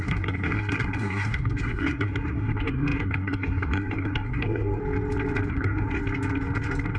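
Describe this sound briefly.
Ford Fiesta ST rally car heard from inside the cabin at speed: the engine runs loud and fairly steady, with small rises and falls in pitch, over a constant patter of sharp ticks.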